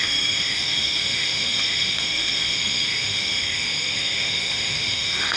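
Steady high-pitched chorus of night insects. Near the end, footsteps start rustling through leaf litter and undergrowth.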